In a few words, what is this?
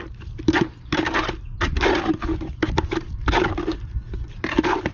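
trowel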